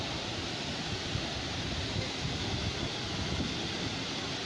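Steady rush of muddy floodwater pouring through a washed-out railway embankment.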